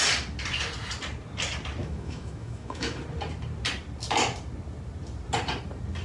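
A sudden louder sound at the very start, then a few scattered faint clicks and light taps of small objects being handled.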